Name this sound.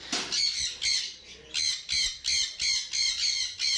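parrot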